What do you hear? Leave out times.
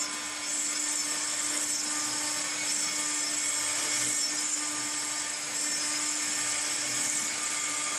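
Stone CNC router's spindle running with a steady whine while its water-cooled cutter engraves a stone slab, over a continuous hiss of cutting.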